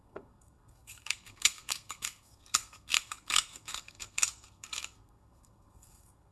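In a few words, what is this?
chopsticks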